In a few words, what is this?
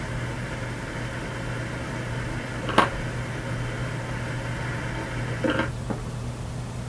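room tone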